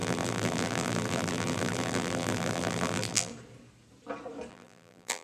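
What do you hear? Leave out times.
Whirlpool top-loading washing machine running with a steady rush of water and a low hum.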